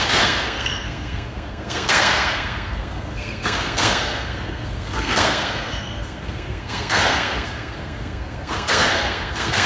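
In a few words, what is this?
squash ball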